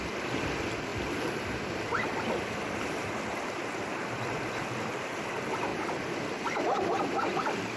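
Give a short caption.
River water flowing, a steady rush.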